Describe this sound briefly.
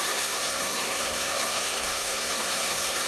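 Spice paste sizzling and bubbling in oil in a pot, a steady hiss with faint crackles, as it is fried down until the oil separates on top.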